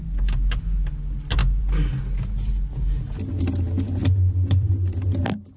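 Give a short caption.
Socket ratchet clicking in quick runs while the bolts holding the starter motor on a Sea-Doo 951 engine are undone.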